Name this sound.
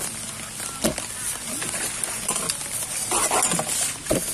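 fish splashing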